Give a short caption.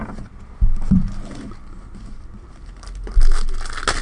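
Cellophane wrappers of Panini Prizm basketball cello packs being torn open and crinkled in bursts as the cards are handled.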